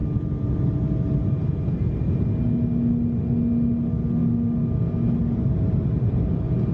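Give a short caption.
Cabin noise inside an Embraer ERJ-195 airliner on approach: the steady noise of its turbofan engines and the airflow, with a few steady humming tones on top.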